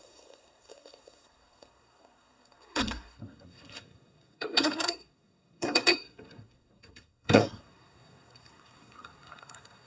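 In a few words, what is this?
tea-making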